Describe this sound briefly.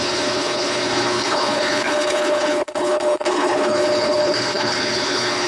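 Drill press running with a steady motor hum, its twist bit cutting 3/8-inch holes through welded aluminium angle plate. The cutting noise swells and eases a few times as the bit is fed in and backed out.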